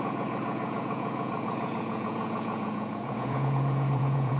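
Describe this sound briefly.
Ram TRX's supercharged 6.2-litre HEMI V8 idling steadily.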